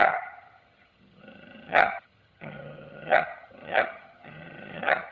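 A dog barking five times, with growling between the barks, then a shorter, softer sound near the end.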